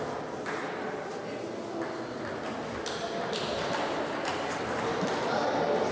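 Table tennis ball clicking off bats and table in a rally, sharp knocks roughly once a second, over a hum of voices echoing in a large sports hall.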